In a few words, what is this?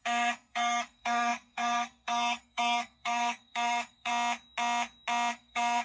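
fire alarm horn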